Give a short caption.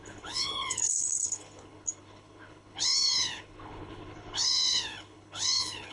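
Ragdoll kitten meowing over and over.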